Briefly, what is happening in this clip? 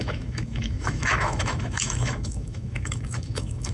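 Close-up chewing and biting of chili cheese tots, with crunches and scattered sharp clicks over a steady low hum.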